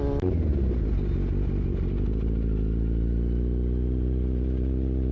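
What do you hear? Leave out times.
Kawasaki Z900 inline-four motorcycle engine and exhaust under way.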